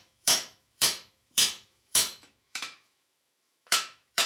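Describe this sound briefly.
Hand hammer striking a square punch into hot iron bar on the anvil to punch a square hole.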